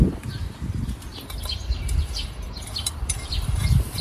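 Small birds chirping in short repeated calls, over a low rumble with a few dull thumps.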